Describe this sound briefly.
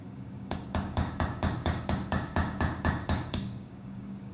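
Hammer tapping a small chisel to drive rune lines into a metal pendant.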